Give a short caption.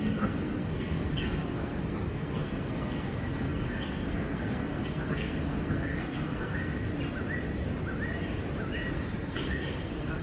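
Outdoor ambience.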